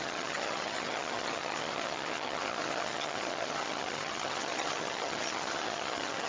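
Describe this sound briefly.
Steady rain that isn't letting up: an even hiss with scattered faint ticks of single drops.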